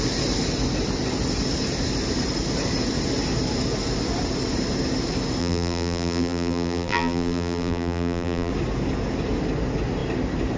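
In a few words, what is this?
diesel locomotive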